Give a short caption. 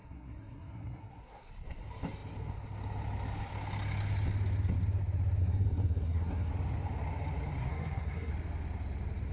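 KiHa 200 series two-car diesel multiple unit pulling into a station and stopping.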